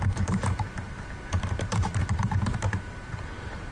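Computer keyboard typing: a quick run of keystrokes, a short pause, then a second run from about one and a half seconds in that thins out near the end.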